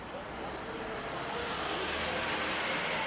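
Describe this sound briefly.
A car passing on a nearby road.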